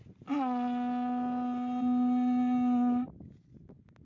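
A homemade tube horn blown in one long, loud, steady note, starting about half a second in with a slight dip in pitch, getting louder around two seconds in, and cutting off sharply after nearly three seconds.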